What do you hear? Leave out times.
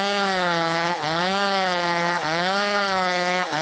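Two-stroke chainsaw running under load, rip-cutting a terap log lengthwise into boards.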